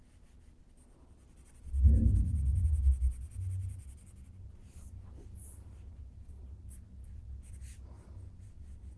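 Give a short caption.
Pencil drawing on paper: faint scratching strokes.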